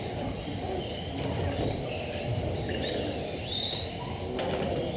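Electric RC cars running on an indoor track: the high whine of their motors glides up and down as they speed up and slow down, over the hall's echoing background rumble. There is a sharp knock about four and a half seconds in.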